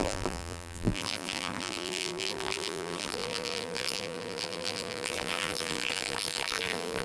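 Scattered small clicks and taps of hand tools working the nuts and wires off an ATV's starter relay terminals. From about a second in, a fly's steady buzz rises in pitch twice.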